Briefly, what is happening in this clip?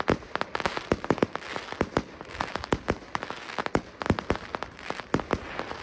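Fireworks display.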